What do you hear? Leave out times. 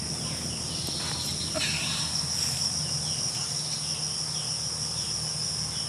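Insects trilling steadily at a high pitch, a continuous fine-pulsed drone, with a few faint short chirps over it.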